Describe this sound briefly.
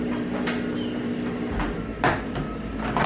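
Plastic engine-bay air intake ducting and its clips being handled and worked loose: several sharp clicks and knocks at irregular intervals.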